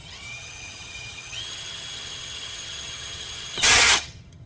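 Cordless drill with a 1/2-inch bit spinning up to a steady whine that steps higher in pitch about one and a half seconds in, then a loud burst of grinding near the end as the bit cuts through the plastic tailgate trim panel, and the motor stops.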